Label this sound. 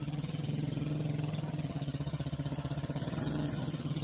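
motorcycle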